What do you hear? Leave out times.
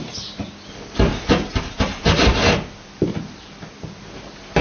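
Metal awl scraping and picking at holes in a textured plaster ceiling: irregular runs of scratching and sharp clicks with short pauses between them.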